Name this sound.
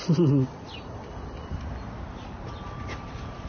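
bird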